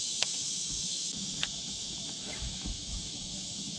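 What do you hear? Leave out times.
Steady, high-pitched chorus of insects.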